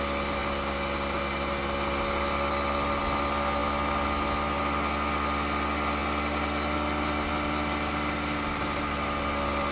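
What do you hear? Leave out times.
Honda MB50's 49 cc single-cylinder two-stroke engine heard from the saddle, pulling away and accelerating.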